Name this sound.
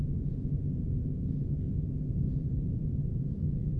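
drone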